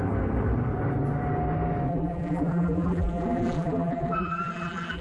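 Street drag-racing cars accelerating hard and passing close by. Loud, steady engine noise, with a high whine joining in about four seconds in.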